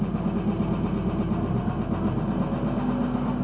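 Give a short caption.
Live rap-thrash band playing a fast, chugging heavy riff, with a steady low hum under it.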